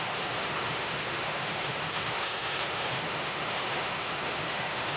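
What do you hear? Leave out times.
Insects calling: a steady high-pitched buzz with a pulsing trill that comes and goes, and a few short sharp clicks or rustles scattered through.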